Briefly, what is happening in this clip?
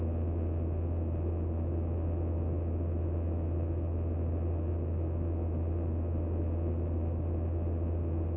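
Steady cabin drone of a Boeing 737-900ER in climb, heard from a window seat beside the engine. The CFM56-7B turbofans and the airflow over the fuselage give an unchanging noise with a strong low hum.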